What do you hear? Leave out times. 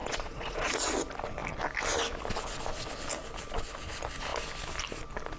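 Close-miked mouth sounds of a person chewing sticky, glazed braised meat, with wet smacks and clicks throughout and a few louder bites. A faint steady high hum runs underneath.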